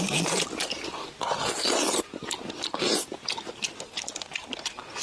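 Close-miked eating: a man chewing and sucking stir-fried clams, with irregular small clicks of the shells and short slurps.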